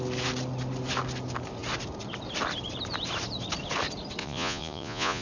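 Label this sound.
footsteps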